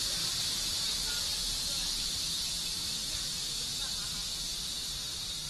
Xingfu St., Zhongli Dist. - Next to the park
Cicadas, sound of birds, Traffic sound
Taoyuan City, Taiwan, 10 July, ~18:00